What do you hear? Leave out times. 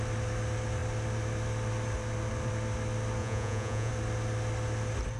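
RC crawler's motor and gears whining at a steady high pitch as it runs flat out on tarmac, with tyre noise underneath.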